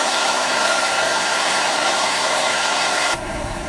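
Hair dryer running steadily and faintly, a smooth rush of air with a thin high whine over it, cutting off suddenly near the end.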